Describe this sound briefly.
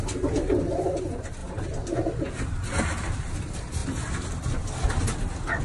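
Birmingham roller pigeons cooing in their nest boxes, with a few scattered clicks.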